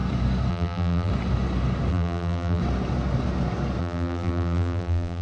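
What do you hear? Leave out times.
Komatsu D31P bulldozer's diesel engine running steadily under load.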